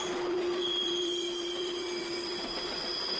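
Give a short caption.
Long Canadian Pacific freight train's cars rolling past with a steady rumble, their wheel flanges squealing in several sustained high tones, the flange squeal typical of a sharp curve.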